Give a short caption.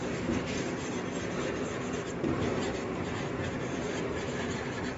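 Marker pen writing on a whiteboard: faint, scratchy strokes and small ticks as a sentence is written out.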